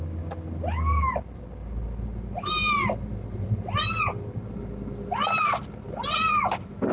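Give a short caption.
Young kittens, about three and a half weeks old, mewing over and over.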